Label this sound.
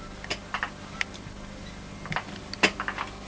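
clicks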